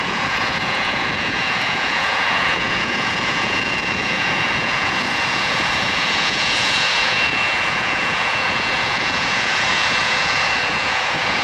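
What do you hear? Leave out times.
Airbus A319CJ's two IAE V2500 turbofan engines running at taxi idle: a steady jet whine with high tones over a constant low rush, swelling slightly a few times.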